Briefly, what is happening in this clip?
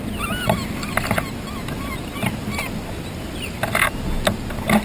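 Kayak paddle dipping into calm water.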